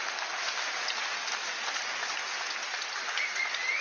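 Arena crowd applauding, many hands clapping steadily, with one short high squeak that wavers and then rises near the end.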